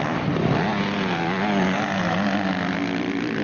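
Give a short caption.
Motocross bike engines revving on a dirt track as riders race past.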